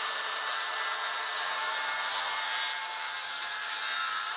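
Circular saw cutting a 45-degree angle off the end of a western red cedar bench board, running at a steady pitch through the cut, then winding down near the end.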